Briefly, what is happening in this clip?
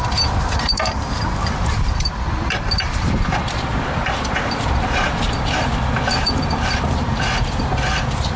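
Gloved hand turning and handling threaded metal fittings on a gas meter's piping, giving scattered light metallic clicks and scrapes.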